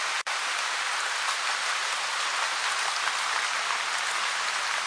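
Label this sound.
rain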